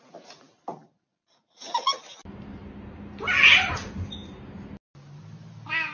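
Domestic cats meowing: a loud, drawn-out meow about three and a half seconds in and a shorter meow about two seconds later, after a few faint short sounds at the start.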